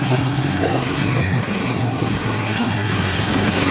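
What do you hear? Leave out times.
Pickup truck engine running under load as the truck drives through mud, its pitch rising and falling with the throttle.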